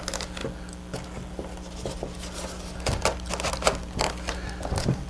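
Foam halves of a model airplane wing being pressed together over a plywood spar: scattered light clicks, creaks and rubbing of the foam parts under the hands, over a steady low hum.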